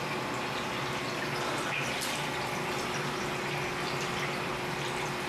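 Steady rushing of rain and running floodwater, with scattered drips and a couple of short ticks about one and a half seconds in.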